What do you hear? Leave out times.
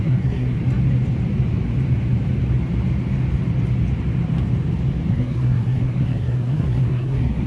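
Airliner cabin noise in flight: the steady low drone of the jet engines and airflow, even in level, with a thin hiss above it.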